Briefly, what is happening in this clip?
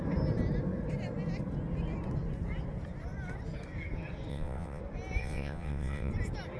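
Low, steady rumble of distant F/A-18 Hornet jets in flight, with faint voices of people in the background.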